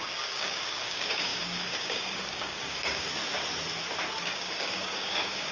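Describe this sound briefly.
Chicken inasal sizzling as it grills: a steady crackling hiss with a few sharp pops.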